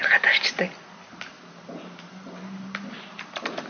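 Computer keyboard keystrokes as a web address is typed: a single click about one and a half seconds in, then a quick run of four clicks near the end.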